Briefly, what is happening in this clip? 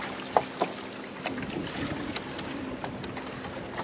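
Water lapping and dripping against a small boat's hull as it moves slowly, many small sharp splashes over a steady wash, with a faint steady low hum underneath.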